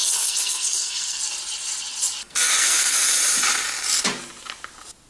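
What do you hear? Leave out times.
Profitec Pro 800 steam wand hissing while milk is steamed in a pitcher, slowly fading.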